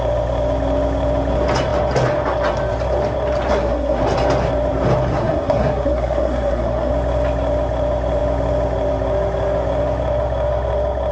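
Remote-control Huina toy excavators running with a steady engine-like drone and whine, with several short scraping clicks about one to five seconds in as a bucket digs into rocky dirt.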